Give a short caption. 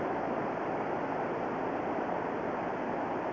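Steady rush of a shallow mountain stream running over stones.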